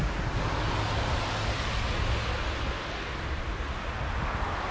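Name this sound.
car tyres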